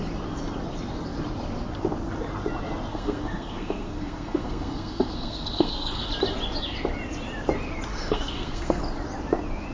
Maribor, Slovenija - on the bridge to mariborski otok
a bridge above Drava river and a couple walking over